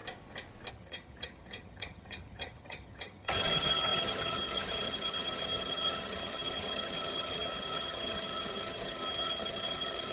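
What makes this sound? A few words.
alarm clock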